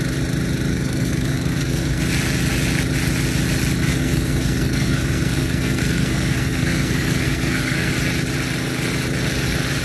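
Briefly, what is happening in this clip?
Steady hum of the pumps feeding a Nelson P150 big gun sprinkler, under the hiss of its water jet from a .87-inch ring nozzle.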